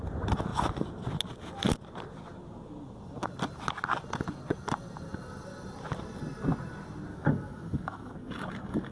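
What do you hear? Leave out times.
Footsteps and the handling of a Toyota Wish's door.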